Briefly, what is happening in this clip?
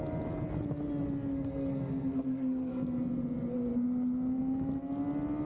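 Sport motorcycle engine heard from on board at speed, its note climbing and falling with the throttle through corners and straights.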